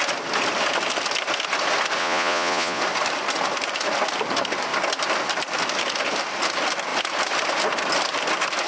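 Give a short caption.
Heavy, wind-driven storm rain pelting the car's windshield and body, a dense steady rush full of sharp little hits.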